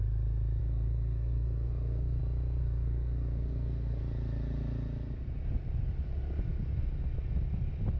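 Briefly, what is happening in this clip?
Kawasaki Ninja 250 SL's single-cylinder engine running while riding, heard from on the bike.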